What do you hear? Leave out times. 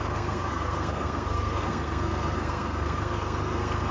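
Swaraj 855 tractor's three-cylinder diesel engine running steadily under way, heard from the driver's seat, with a deep, even engine note throughout.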